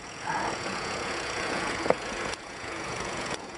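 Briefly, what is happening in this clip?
Mountain bike rolling fast down a dirt singletrack: tyre noise on the trail with a constant rattle and clatter from the bike over roots and bumps, broken by sharp knocks.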